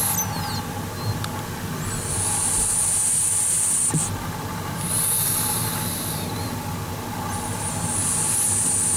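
Pug snoring in its sleep: hissing breaths that come and go about every two to three seconds, over a faint steady hum.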